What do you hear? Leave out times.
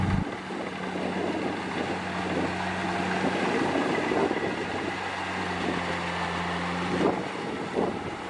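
Kubota DC-70 Plus rice combine harvester's diesel engine running steadily under load as it cuts and threshes.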